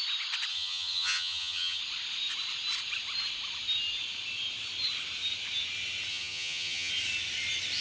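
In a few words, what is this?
animal chorus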